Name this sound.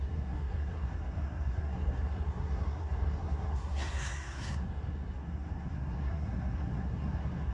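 diesel locomotive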